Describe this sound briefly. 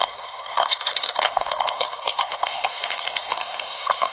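Kitchen knife chopping and dicing onion on a plastic cutting board: quick runs of sharp taps as the blade hits the board, with short pauses between runs.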